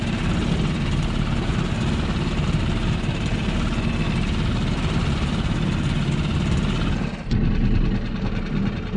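Tohatsu 5 hp four-stroke outboard motor running steadily under way, a low, fast-pulsing drone with hissing water and wind noise over it. About three-quarters of the way through the sound dips briefly and the high hiss falls away.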